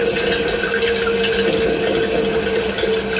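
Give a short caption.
Tap water running and splashing into a sink, heard through a TV speaker.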